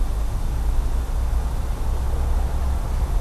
Dorridge, West Midlands, UK - Garden 15
3 minute recording of my back garden recorded on a Yamaha Pocketrak
Solihull, UK, 13 August 2013, 17:00